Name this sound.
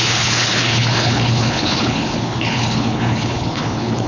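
water tap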